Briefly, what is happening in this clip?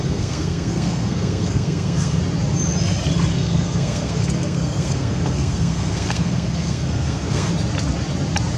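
Steady low background rumble like distant traffic.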